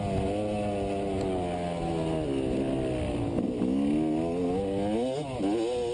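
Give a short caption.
Dirt bike engine heard from on board while riding a motocross track, its revs climbing and dropping over and over with the throttle.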